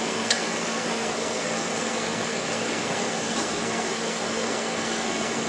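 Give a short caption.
Steady rushing hum of a fan or air blower in the blacksmith's shop.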